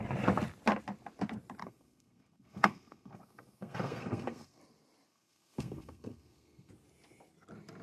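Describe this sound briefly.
Fishing gear being handled in a pickup truck bed: an irregular run of rustles, clatters and knocks of plastic items such as a cooler and a jug against the ribbed metal bed.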